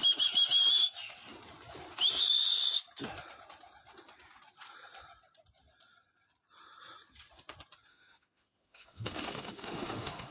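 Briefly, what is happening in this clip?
Gola domestic pigeons cooing.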